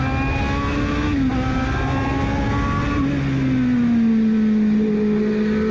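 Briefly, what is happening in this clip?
Osella PA9/90 sports-prototype racing engine heard from the cockpit, running hard at high revs under full acceleration through a hillclimb run.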